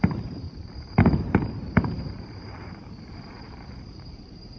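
Fireworks shells bursting: a bang just after the start, a quick run of three bangs about a second in, and one more near the end, each trailing off briefly. A steady high tone runs underneath.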